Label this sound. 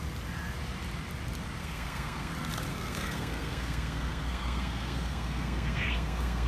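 rumble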